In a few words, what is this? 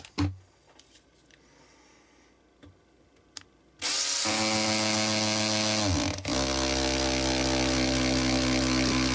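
cordless drill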